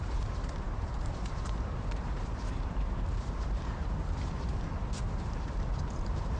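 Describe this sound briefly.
Outdoor city street background.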